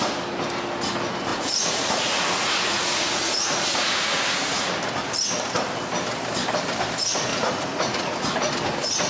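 Bosch packaging machine running: a loud, steady mechanical clatter with a faint steady hum and occasional short hisses.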